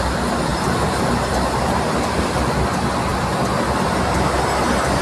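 Steady highway traffic noise: tyre roar with a low engine drone from a coach bus and cars moving alongside at speed.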